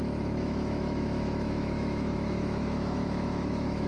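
Small outboard motor running steadily at higher throttle, with water churning and splashing over the kayak's stern: the motor's wake is washing into the boat.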